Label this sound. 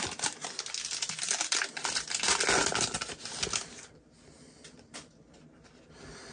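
foil wrapper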